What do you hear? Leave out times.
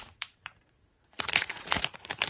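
Clear plastic zip bag crinkling as it is handled with a stack of round vinyl stickers inside. It comes in short spells with brief pauses.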